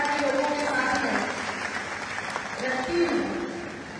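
Audience clapping, a dense patter of many hands that is most exposed in the middle, with a woman's voice over the microphone at the start and again briefly near the end.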